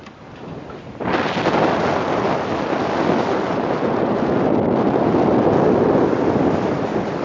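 Strong wind buffeting the microphone, cutting in abruptly about a second in and staying loud and steady.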